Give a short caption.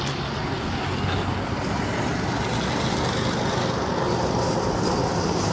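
Motor vehicle engine running with a low steady hum, gradually growing louder as it approaches.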